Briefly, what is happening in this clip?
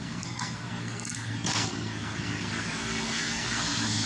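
Steady hum of a motor vehicle's engine.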